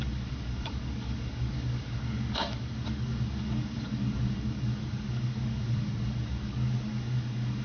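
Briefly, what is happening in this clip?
Steady low background hum.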